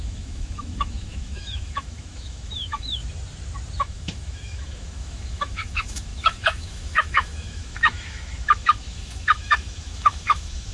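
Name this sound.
chick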